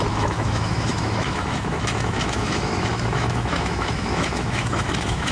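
A horse's hoofbeats at trot on a wet, muddy sand arena: a run of sharp, unevenly spaced clicks.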